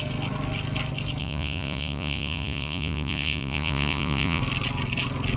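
A vehicle's engine running at a steady pace while driving over a rough dirt track, with a constant low hum and a continuous rattle.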